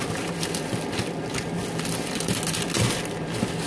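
White plastic mailer bag crinkling as it is handled and pulled open, with a few small crackles and one sharp snap about three seconds in.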